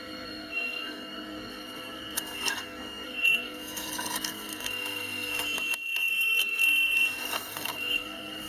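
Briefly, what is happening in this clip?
Radio-controlled Hitachi 870 model excavator working, its motors giving a steady high whine.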